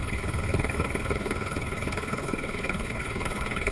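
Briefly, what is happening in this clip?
Helicopter engine and rotor noise heard on board in flight: a steady drone with several held tones over a low rumble, unchanging throughout.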